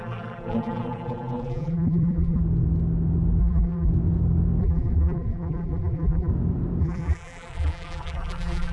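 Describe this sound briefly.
2022+ Subaru WRX turbocharged 2.4-litre flat-four through a COBB stainless steel cat-back exhaust.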